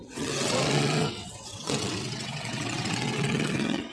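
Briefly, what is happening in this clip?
Motorcycle engines running as riders pass at road speed.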